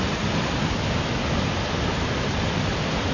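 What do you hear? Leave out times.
Loud, steady rush of white water tumbling over boulders in a stream cascade below a waterfall.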